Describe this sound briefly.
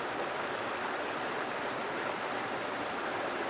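Shallow rocky stream running over boulders and small cascades, a steady, even rush of water.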